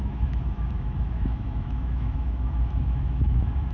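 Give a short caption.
Supermarket interior sound: a steady low rumble and hum.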